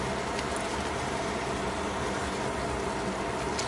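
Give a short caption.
Chicken leg cooking in bubbling sauce in a metal pot: a steady sizzle and simmer with a low hum under it, and a few faint clicks as tongs turn and press the meat.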